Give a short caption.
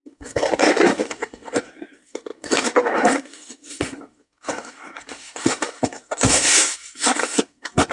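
Paper rustling and crinkling as it is handled and pressed onto a cardboard box, with scattered small taps and scrapes.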